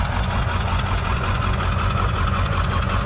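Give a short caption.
1995 Ford F-250's 7.3-litre Powerstroke turbo-diesel V8 idling steadily, heard at the tailpipe, with an even low pulsing. The engine is still cold, run up from a cold start at about 30 °F with the block heater not plugged in.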